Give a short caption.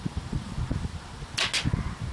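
Umarex Gauntlet .22 PCP air rifle shooting pellets at the target, heard as sharp cracks.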